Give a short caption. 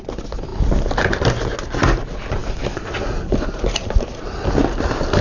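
Cardboard retail box being opened by hand: card and paper rustling and scraping as the sleeve flaps are folded back and the inner box is slid out.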